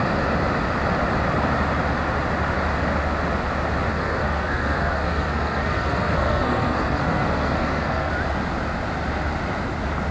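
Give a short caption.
Steady rushing seaside ambience with a constant low rumble.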